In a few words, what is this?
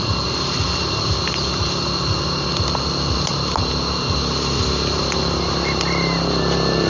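motor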